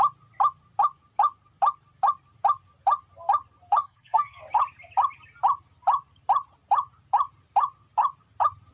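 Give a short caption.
Waterhen (jal murgi) call played as a hunting lure.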